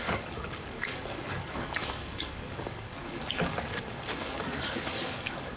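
Close-up eating sounds of a person picking at and chewing chopped-pepper fish head with chopsticks: quiet chewing with a few sharp clicks scattered through.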